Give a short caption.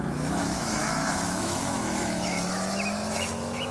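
Two sports cars, a white C8 Chevrolet Corvette and a silver Audi, drag racing: engines at high revs launching off the line and accelerating hard down the strip, the pitch dipping at each gear change.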